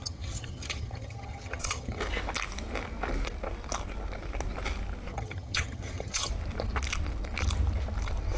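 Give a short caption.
A person chewing and biting pieces of tandoori roti dipped in dal makhani, close to the microphone: a steady run of sharp clicks and crackles with a few louder snaps.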